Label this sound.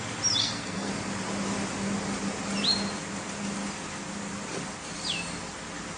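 canary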